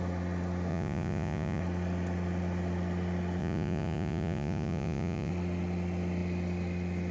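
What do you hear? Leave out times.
Steady drone of a de Havilland Canada Twin Otter's twin PT6A turboprop engines and propellers in flight, heard from inside the cabin.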